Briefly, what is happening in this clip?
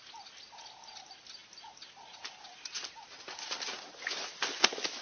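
An elephant charging through bush.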